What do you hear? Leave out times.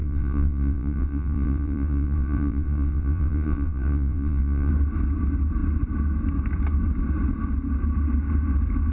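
Steady, loud wind buffeting and road rumble on a bike-mounted camera's microphone as the road bike descends at speed.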